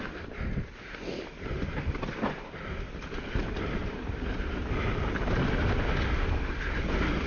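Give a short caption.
Mountain bike riding fast down a rough dirt trail: continuous rolling tyre and rattle noise with frequent knocks and clatters from the bike over roots and rocks.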